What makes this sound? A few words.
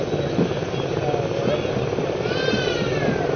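motorcycle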